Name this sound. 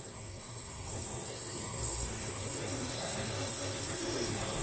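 electric motor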